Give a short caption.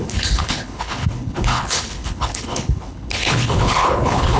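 Foil Pokémon booster pack wrapper crinkling and trading cards rustling and sliding as they are handled, with irregular crackling rustles and a few soft clicks.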